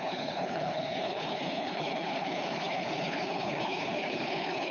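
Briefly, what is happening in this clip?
Small jet turbine engine on a go-kart running loudly: a steady rushing noise with a high whine that climbs slowly in pitch.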